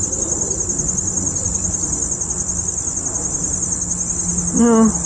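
Insects trilling in a steady, high-pitched, finely pulsing chorus that runs on without a break.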